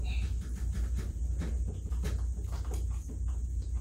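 Steady low room hum with faint, soft rustles of clothing and the padded table as a patient's bent leg is pushed into a stretch.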